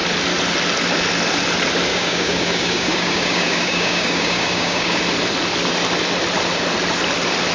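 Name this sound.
stream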